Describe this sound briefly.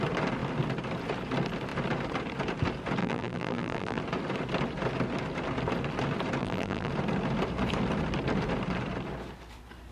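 Rain falling on a car's roof and windows, heard from inside the car: a dense, steady patter of many small drops.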